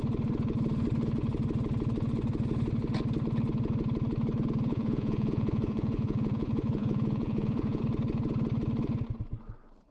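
Dirt bike engine idling steadily close by, with an even, rapid pulse. It cuts off suddenly about nine seconds in.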